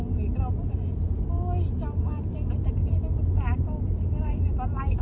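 Steady low rumble of a car's engine and tyres heard from inside the cabin while driving, with voices talking quietly over it.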